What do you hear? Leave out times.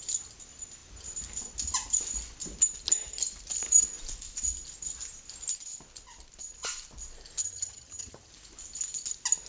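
Two German Shepherds chewing plush squeaky toys, the squeakers squeaking in many short, sharp, high-pitched squeaks at an irregular pace.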